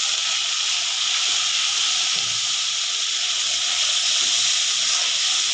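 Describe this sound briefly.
Onion paste and turmeric frying in hot oil in a black iron kadai, a loud steady sizzle.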